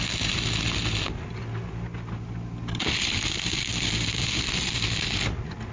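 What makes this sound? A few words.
welding arc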